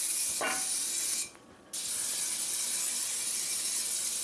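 Aerosol can of cooking spray hissing in two long bursts with a short break between, the can nearly empty.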